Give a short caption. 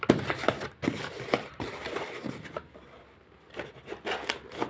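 Corrugated cardboard box being folded and assembled by hand.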